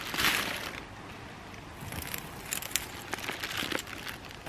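Rustling and crinkling of plastic and backpack fabric as items are handled, loudest in the first second, then a few small clicks and ticks.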